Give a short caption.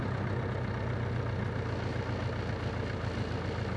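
A Cessna 140's air-cooled flat-four engine running steadily at low power, like a slow idle.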